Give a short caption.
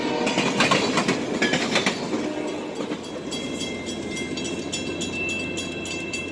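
Union Pacific freight locomotive's air horn sounds two chord blasts.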